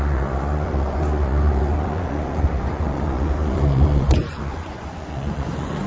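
Road traffic on a busy street: a steady low rumble of passing cars, with a single sharp click a little past three and a half seconds in.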